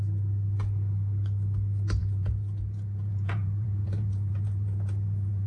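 Scattered light clicks and taps as hands shape soft donut dough on a smooth work surface, about half a dozen at uneven intervals, over a steady low hum.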